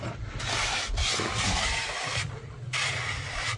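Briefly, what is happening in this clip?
Rough scraping strokes in irregular quick succession, with short pauses between runs.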